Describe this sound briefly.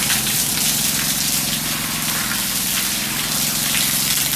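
A jet of water splashing onto a wet concrete floor, a steady hiss with patter, over a low steady hum.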